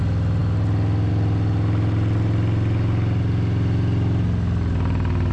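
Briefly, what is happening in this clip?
Harley-Davidson Street Bob 114's Milwaukee-Eight 114 V-twin running under way.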